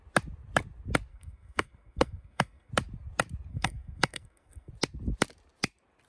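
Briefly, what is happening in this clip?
Survival knife blade chopping into a wooden stake.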